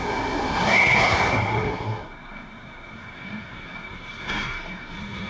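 Ice hockey referee's whistle, one short steady blast about half a second in, over the scraping of skates and sticks in an ice rink. Afterwards the rink is quieter, with a low hum and a brief scrape about four seconds in.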